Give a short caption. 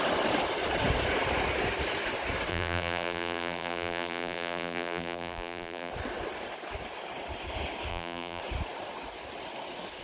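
Small sea waves washing in over flat rock ledges at the water's edge, a continuous swirl and rush of water.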